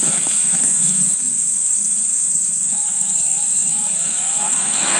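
A steady, high-pitched chorus of insects buzzing. Near the end a motor starts winding up with a rising whine.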